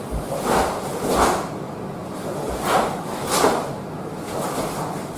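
Karate gi sleeves and jacket snapping with a series of quick hand techniques, about five short swishes, with soft thuds of bare feet stepping on a wooden floor.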